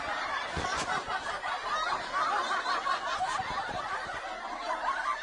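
Many people laughing together, a steady overlapping wash of chuckles and snickers, with a soft knock about half a second in.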